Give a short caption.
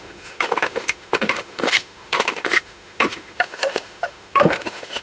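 Firewood being split into kindling.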